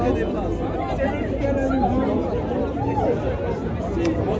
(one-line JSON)
{"title": "Ottignies-Louvain-la-Neuve, Belgique - 24 Hours bikes feast", "date": "2018-10-24 21:45:00", "description": "(en) Each year in Louvain-La-Neuve city happens a festival called the 24-hours-bikes. It’s a cycling race and a parade of folk floats. But above all, this is what is called in Belgian patois a “guindaille”. Quite simply, it's a student’s celebration and really, it’s a gigantic feast. In fact, it’s the biggest drinking establishment after the beer feast in Munich. Forty thousand students meet in aim to feast on the streets of this pedestrian city. It's a gigantic orgy encompassing drunkenness, lust and debauchery. People are pissing from the balconies and at every street corner. There’s abundance of excess. During a walk in these streets gone crazy, this is the sound of the event. It’s more or less an abnormal soundscape.\n(fr) Chaque année a lieu à Louvain-La-Neuve une festivité nommée les 24 heures vélo. Il s’agit d’une course cycliste et un défilé de chars folkloriques. Mais surtout, c’est ce qu’on appelle en patois belge une guindaille. Tout simplement, c’est une festivité étudiante.", "latitude": "50.67", "longitude": "4.61", "altitude": "115", "timezone": "Europe/Brussels"}